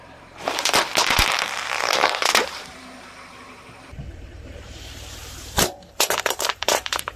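Small firecrackers going off in two rapid crackling strings of sharp pops, with a single loud crack between them. A low rumble comes in underneath about halfway through.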